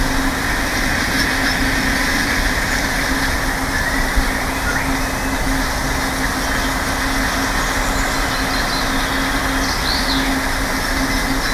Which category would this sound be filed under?
Soundscapes > Nature